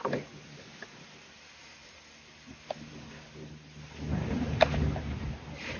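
Light clicks and rubbing of a plastic string-trimmer spool being turned over in gloved hands, with the sharpest click about four and a half seconds in. Underneath is a steady low outdoor rumble with a faint hum.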